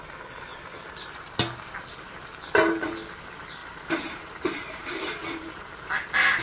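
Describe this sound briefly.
Metal ladle stirring chopped greens in a metal wok over a wood-fired clay stove, with irregular sharp clinks and scrapes against the pan over a steady hiss from the cooking.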